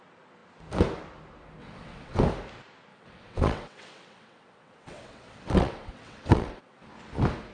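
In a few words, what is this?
uniform snap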